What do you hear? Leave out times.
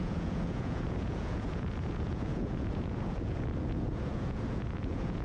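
Wind rushing over the microphone of a moving motorcycle, steady and loud. The engine's drone sits faintly beneath it, rising and falling a little in pitch.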